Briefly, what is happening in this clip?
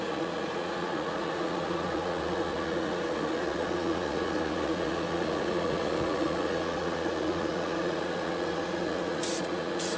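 Steady motor hum of a hobby paint-spraying setup, with short hisses of paint being sprayed onto a die-cast toy car body.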